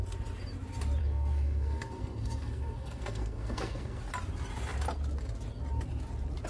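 Open-air ambience with a low rumble of wind on the microphone that comes and goes in gusts, a faint steady high tone, and about five light, sharp clicks spread through it.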